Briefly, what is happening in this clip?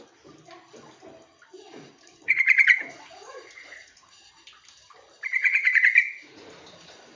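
Yellow-vented bulbul (trucukan) calling.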